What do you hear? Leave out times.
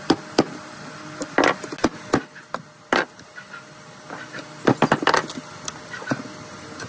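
Wood-on-wood knocks as a slatted wooden panel is driven together with a wooden mallet and jolted against the workbench to seat the slats in their slotted rails.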